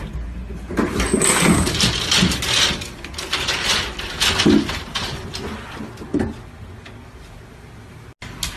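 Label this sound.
dog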